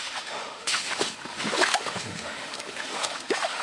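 Lake water splashing and sloshing around a carp retention sling as it is emptied and lifted out, water pouring from the wet mesh, loudest from about one to two seconds in.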